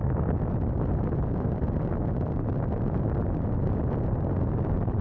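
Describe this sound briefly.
Steady low rumble of a vehicle on the move, mixed with heavy wind buffeting on the microphone.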